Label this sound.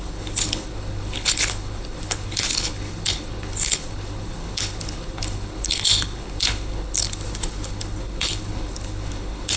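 eggshell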